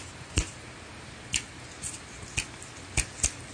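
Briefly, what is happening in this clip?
Oriental kitten grooming itself, its tongue licking fur and paw.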